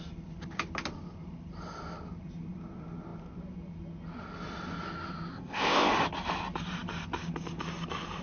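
Loaded coal hopper cars of a CSX freight train rolling past with a steady low rumble and runs of clicks from the wheels. A loud rushing burst comes about five and a half seconds in.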